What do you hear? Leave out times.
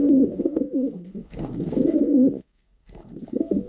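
Feral pigeons cooing.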